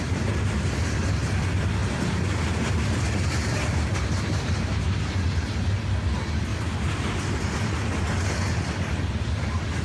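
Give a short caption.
Norfolk Southern freight train cars rolling past close by: a steady heavy rumble with the clacking of steel wheels over the rail joints.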